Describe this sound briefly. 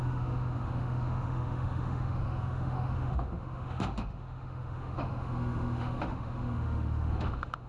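Komatsu PC300 excavator's diesel engine and hydraulics working under load, heard from the cab, the engine note rising and falling as the boom swings and the bucket digs. Several sharp knocks and clatters of rock and broken concrete in the bucket cut through.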